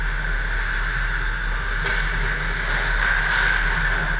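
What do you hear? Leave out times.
Steady hum of an indoor ice arena.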